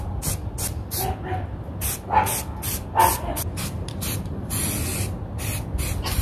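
Aerosol spray-paint can spraying black paint onto a van's roof-bar mount in many short puffs, a few a second, turning to longer bursts from about four and a half seconds in.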